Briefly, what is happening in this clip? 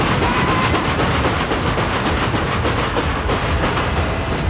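Bayern Kurve ride's bobsled cars running at speed around the banked track, a loud continuous rumble and clatter of wheels on rails.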